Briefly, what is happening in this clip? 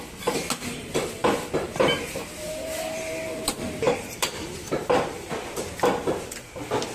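Butcher's cleaver striking meat on a wooden tree-stump chopping block: about a dozen sharp, irregularly spaced knocks.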